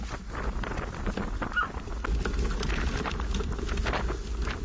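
Wind buffeting the microphone in a steady low rumble, with irregular knocks and rattles from a pet stroller's frame and wheels as it is pushed over bumpy field.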